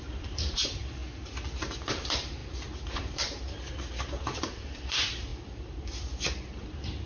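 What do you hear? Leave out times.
Sleeved trading cards being handled and played onto a playmat.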